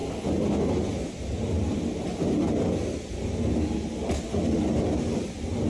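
Carpet-cleaning equipment worked over carpet in repeated strokes: a rumbling surge about every second, with a sharp click about three and a half seconds in.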